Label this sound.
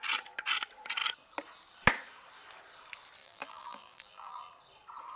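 machete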